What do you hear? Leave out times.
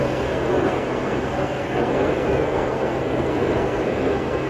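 Road and engine noise heard from inside a moving vehicle: a steady low drone under a rushing haze, with a few brief louder swells as other traffic passes close by.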